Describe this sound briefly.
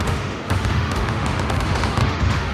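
Many basketballs bouncing on a hardwood gym floor in a dense, irregular patter of overlapping thuds, several players each dribbling two balls at once.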